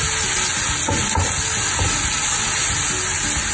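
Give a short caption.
Sliced onions and green chilies sizzling steadily in hot oil in a nonstick pan as they are sautéed.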